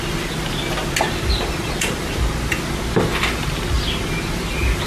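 Light, irregular plastic clicks and taps from hands handling the coolant reservoir's sensor wiring plug and the plastic tank. About five sharp ticks are spread across the few seconds, with a few soft low bumps between them.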